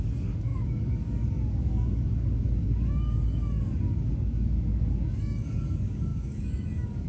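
Heavy, steady rumble inside a jet airliner's cabin as it touches down and rolls along the runway after landing. Over it, a high-pitched voice gives wavering cries several times.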